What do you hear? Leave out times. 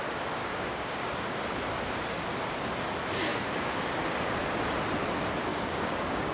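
Steady rushing of sea surf, even and unbroken.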